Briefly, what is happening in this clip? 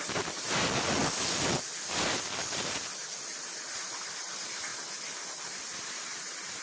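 Hypertherm MAXPRO200 plasma torch on a CNC cutting table, its arc cutting steel plate with a loud, steady hiss.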